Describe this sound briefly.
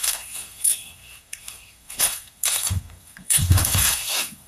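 Hands handling small hard-plastic Schleich toy pieces and a little plastic carry case: a string of light clicks, taps and scratchy rustles.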